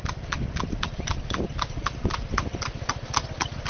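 Marwari horse's hooves clip-clopping on an asphalt road at a trot while it pulls a tanga cart, about four even, crisp strikes a second over a steady low rumble.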